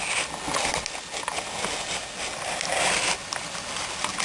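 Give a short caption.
HO scale model diesel switcher running along the track.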